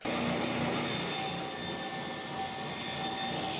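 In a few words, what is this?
table saw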